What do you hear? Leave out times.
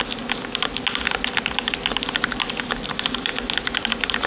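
Steady, fast typing on a KBD67v2 MKII custom 65% mechanical keyboard with a brass plate, PCB and plate foam, lubed and filmed Tealios v2 linear switches and lubed Durock v2 stabilizers under GMK keycaps: a dense, uneven run of keystroke clacks.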